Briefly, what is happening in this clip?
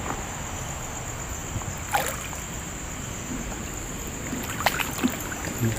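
Wading through shallow water and wet grass.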